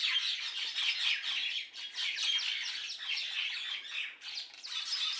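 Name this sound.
birds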